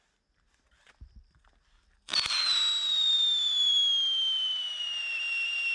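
Whistling firecracker going off: a sudden loud hiss carrying a whistle that falls slowly in pitch, lasting about four seconds and cutting off abruptly.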